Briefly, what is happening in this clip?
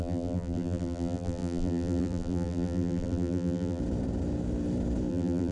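Dirt bike engine running while riding a trail, the revs repeatedly rising and falling with the throttle.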